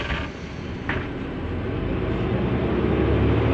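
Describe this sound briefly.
Mercedes-Benz O 405N2 city bus running.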